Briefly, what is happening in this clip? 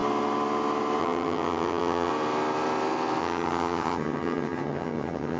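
Motorboat engine speeding up.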